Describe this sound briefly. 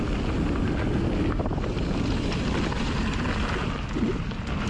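Wind buffeting the microphone over the rolling noise of a Fezzari La Sal Peak mountain bike's tyres on a dirt trail at speed, with scattered clicks and rattles from the bike.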